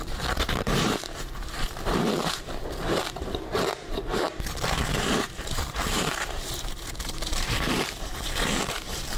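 Hard ice being bitten and chewed close to the microphone: a run of loud, crisp crunches one after another, with no speech.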